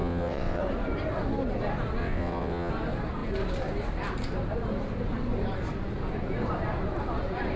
From the station platform began to move toward the station exit, Binaural recording, Zoom H6+ Soundman OKM II
Huangpu, Shanghai, China, November 2013